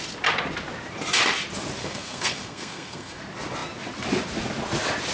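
Soft fabric rustling in several swishes as a hooded sweatshirt is pulled on over the head.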